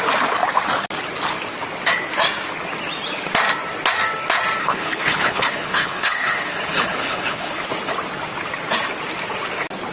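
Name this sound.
water splashing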